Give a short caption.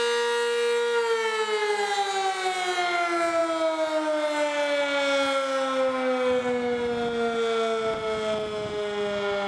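Sentry 10V mechanical tornado siren sounding a short alert.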